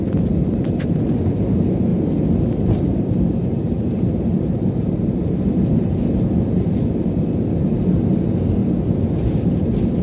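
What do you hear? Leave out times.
Jet airliner's engines and rolling noise heard from inside the passenger cabin while the plane moves along the runway.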